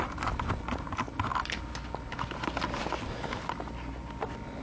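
Camera handling noise: a run of irregular clicks and knocks as the camera is taken off its tripod and moved by hand.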